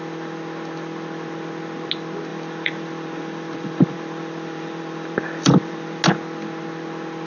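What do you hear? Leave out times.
Computer mouse and keyboard clicks: a few faint single clicks.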